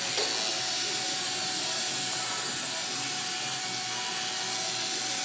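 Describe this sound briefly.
Corded electric hair clippers running with a steady buzz as they shave hair off a head.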